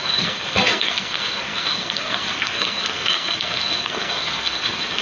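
Batter-coated tempeh deep-frying in oil in a wok: faint sizzling with scattered small crackles, and a few clicks of the spatula against the wok about half a second in.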